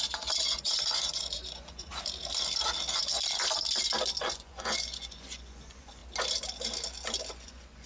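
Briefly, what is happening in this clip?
A kitten playing with a small toy in a metal cage: bursts of light jingling and clinking, several times, with short quieter gaps between.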